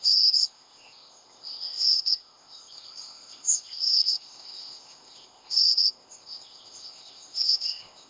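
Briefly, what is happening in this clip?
Mantenan Padang bird singing.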